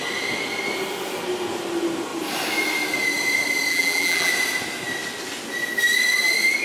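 Electric commuter train rolling slowly along the platform as it brakes to a stop, over a steady rumble. A high squeal from the wheels and brakes comes and goes three times, and a lower hum falls in pitch about one and a half seconds in.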